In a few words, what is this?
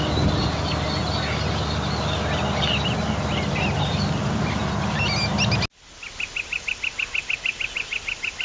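sandpiper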